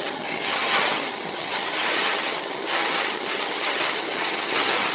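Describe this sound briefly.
Rain hitting a moving vehicle's windshield and body, with wet-road tyre noise, heard from inside the cabin.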